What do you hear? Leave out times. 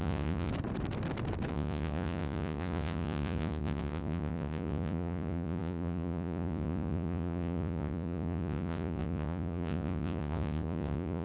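Wind buffeting the microphone on a fast-moving motorboat, a loud steady rush over the motor and water noise.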